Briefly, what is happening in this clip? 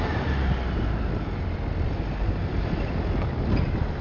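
Jeep Wrangler JK's diesel engine running as it drives over sand dunes, with wind rushing over the outside-mounted camera microphone.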